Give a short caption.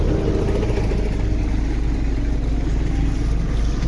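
Steady low rumble and rush of a brown, flood-swollen river running high and fast after days of heavy monsoon rain.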